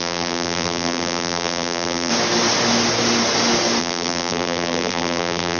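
Steady machinery hum and water noise of a fish cake production line, with a high hiss that cuts off about four and a half seconds in.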